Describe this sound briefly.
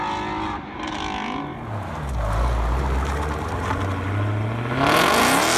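Muscle-car V8s accelerating hard away one after another. First a Ford Mustang Shelby GT350's flat-plane-crank V8 revs up in rising sweeps as it pulls out.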